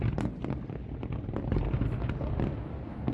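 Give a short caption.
A fireworks display.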